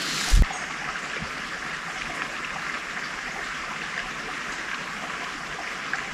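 Steady, even rush of a forest stream, with a single dull thump just under half a second in.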